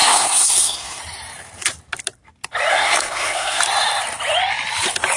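Electric motor of a 1/16-scale TEMI RC tow truck whining as the truck drives, its pitch rising and falling with the throttle. A sharp click about two seconds in, followed by a short near-silent gap.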